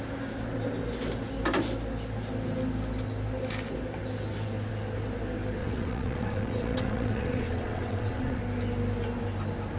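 Scattered light metallic clicks and taps from the blades of a tractor's rotary tiller being handled, the loudest a sharp knock with a brief ring about one and a half seconds in, over a steady low hum.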